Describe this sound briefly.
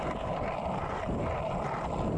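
Skateboard wheels rolling over coarse asphalt.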